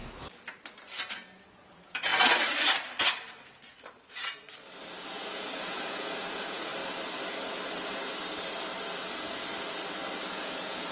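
Metal clanking and clattering for the first few seconds, loudest about two seconds in. From about five seconds on, a steady hiss of steam from the pumping station's boiler plant.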